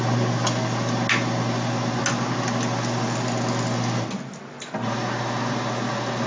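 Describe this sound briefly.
Electric motor of a hard-drive hole-punch destroyer running with a steady hum as it drives the punch through the drive.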